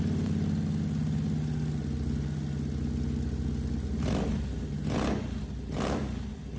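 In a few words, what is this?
motorcycle exhaust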